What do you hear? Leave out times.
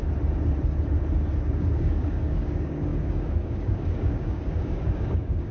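Car interior road noise: a steady low rumble of engine and tyres heard from inside the cabin while driving.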